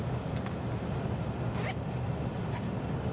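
Steady low rumble inside the cabin of a Toyota Land Cruiser 80, with a few faint rustles.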